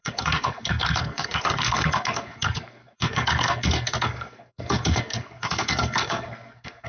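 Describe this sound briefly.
Computer keyboard typing in quick runs of keystrokes, about five bursts separated by short pauses.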